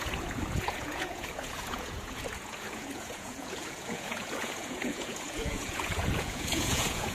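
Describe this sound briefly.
Floodwater sloshing and swishing around the legs of someone wading through it.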